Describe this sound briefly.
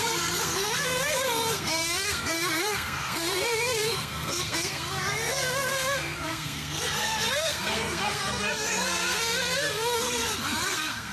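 Several 1/8-scale nitro RC buggies running around a dirt track, their small engines revving up and down in overlapping high-pitched whines.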